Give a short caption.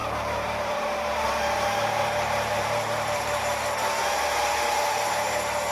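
A steady, loud rushing mechanical noise with a whine that slowly rises in pitch.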